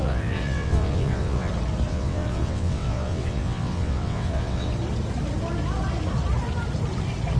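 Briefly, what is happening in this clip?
Steady trickle of water running down a small rock cascade, with faint, indistinct chatter of people in the distance.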